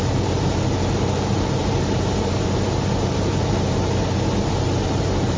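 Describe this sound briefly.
Steady drone of an aircraft's engine heard inside the cabin during the approach, a strong low hum with several steady tones above it and an even rush of noise.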